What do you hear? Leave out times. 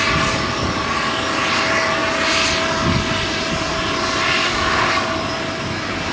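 Turbofan engines of a Flybe regional jet at takeoff power on a wet runway: a steady rushing noise with a held whine, swept by repeated phasing whooshes as the jet rolls.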